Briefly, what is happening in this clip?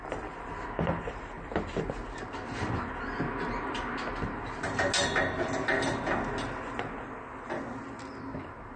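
Irregular clicks, knocks and rustling from a budgerigar and its wire cage, with a few short faint chirps.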